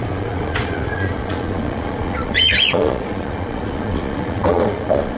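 Aviary of budgerigars and cockatiels chattering faintly, with a sharp squawk and a knock about two and a half seconds in and two more knocks near the end.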